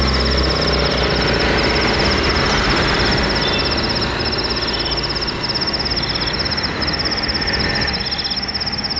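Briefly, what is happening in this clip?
Crickets trilling in a steady, fast pulsing chorus, with shorter chirping trills coming and going, over a continuous hiss of night-time background noise.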